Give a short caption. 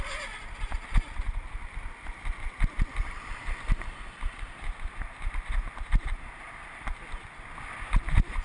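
Wind buffeting and rumbling on the microphone of a camera riding along on a moving bicycle, with road and traffic noise and frequent thumps from bumps.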